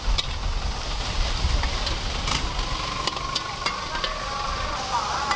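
Pad thai frying in a wok, a steady sizzle with a metal spatula scraping and clicking against the wok as it is stirred. A low rumble runs underneath in the first half.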